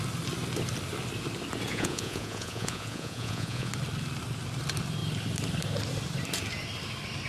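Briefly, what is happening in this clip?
Small wood fire crackling under a wire grill of crabs, with sharp pops scattered throughout.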